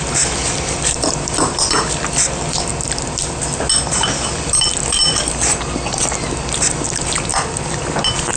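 Forks clinking and scraping against ceramic salad bowls as salad is tossed in its dressing and eaten: scattered short clicks, with a few brief ringing chinks.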